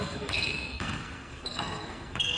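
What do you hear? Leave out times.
Basketball practice on a hardwood gym floor: a ball bouncing again and again, sneakers squeaking in short high chirps, and players' voices calling out.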